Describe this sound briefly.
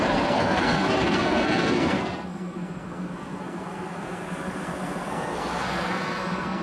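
Coaches of a 750 mm narrow-gauge steam train rolling past close by, their wheels running loudly over the rails.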